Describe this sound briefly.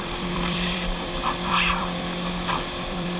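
Motorboat engine running steadily at speed while towing a tube, a constant drone over the rush of water and wind.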